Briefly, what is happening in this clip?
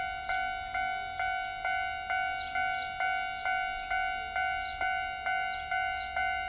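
Birds chirp.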